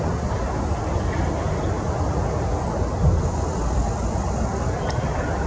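Steady low outdoor background rumble, with two faint high chirps early on and a single sharp click about five seconds in.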